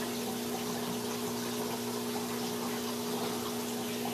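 Steady electric hum of reef aquarium pumps with water circulating, a constant drone with a low pitch and a higher overtone over an even rush of water.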